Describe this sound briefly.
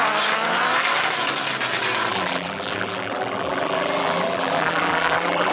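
Drift cars at full throttle: engines revving up and down over a steady howl of tyre squeal.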